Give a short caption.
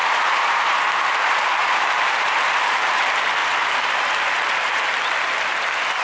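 A crowd applauding, rising and falling in three long swells.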